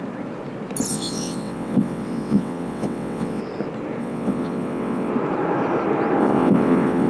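Jet airliner's engine noise, a distant rumbling haze that swells steadily over the second half. A short high-pitched chirp about half a second in and a few sharp taps sit over it.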